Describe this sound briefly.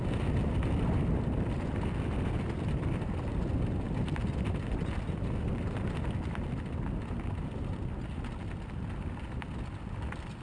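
Mountain bike riding noise picked up by an action camera.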